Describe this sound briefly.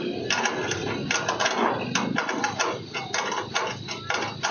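A sealant-covered hand tool scraping and tapping against a corrugated metal roof sheet around a solar panel mounting bracket, a dense run of irregular clicks and scrapes.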